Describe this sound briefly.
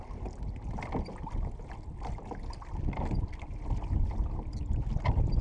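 A small dinghy being rowed with wooden oars into a headwind: rough wind noise on the microphone with irregular knocks and splashes from the oars.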